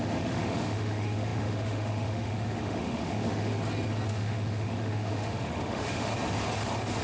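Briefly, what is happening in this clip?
Inside a Shatabdi Express passenger coach running at about 150 km/h: a steady loud rumble of wheels on rail under a constant low hum, with a few faint clicks and rattles here and there.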